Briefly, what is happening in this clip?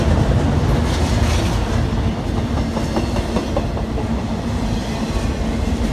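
Double-stack intermodal freight train's well cars rolling past.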